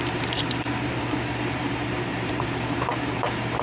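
Small clicks and taps from a gutted brass Lockwood lock cylinder and its key being handled, with a few sharper taps from about three seconds in as the cylinder is set down on a wooden tray. Throughout there is a low steady hum.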